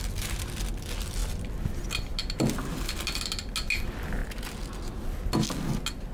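Art supplies handled on a tabletop: light rustling, with sharp knocks and clinks as objects are picked up and set down, once about two seconds in and twice near the end.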